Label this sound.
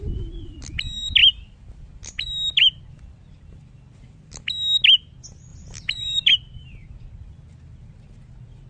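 bird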